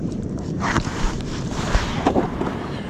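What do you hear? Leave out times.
Spinning reel being cranked against a hooked fish, creaking under the load, with wind buffeting the microphone.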